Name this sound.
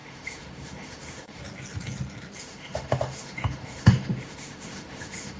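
knock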